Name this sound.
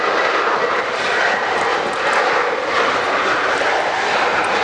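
jet engine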